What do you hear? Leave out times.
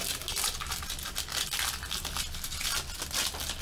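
Crinkling and rustling of card packaging and plastic as sports trading cards are handled and sorted, with irregular small crackles and clicks throughout and a few louder ones.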